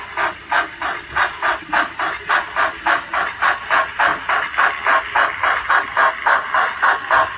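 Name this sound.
model locomotive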